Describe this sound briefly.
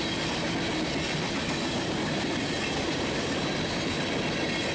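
Empty coal hopper cars of a CSX freight train rolling past steadily, with a steady high-pitched squeal from the wheels over the rolling noise.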